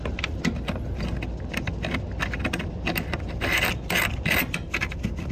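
Scattered clicks and taps with a short rattling scrape about three and a half seconds in: a liquid-tight conduit connector being worked through a hole in a sheet metal panel while its lock ring is threaded on from the inside.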